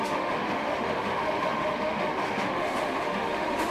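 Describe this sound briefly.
Interior running noise of a Munich M-type tram under way: a steady rumble of wheels on rails and running gear, with a few clicks over the track.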